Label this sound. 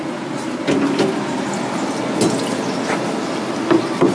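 knife chopping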